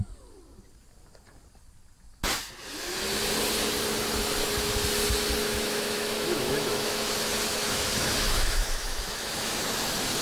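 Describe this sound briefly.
Electric pressure washer rinsing a car.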